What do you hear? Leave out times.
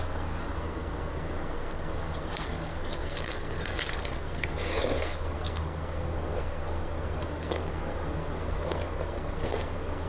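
Crunching bites into an Old El Paso Bold Nacho Cheese hard taco shell, with chewing in between.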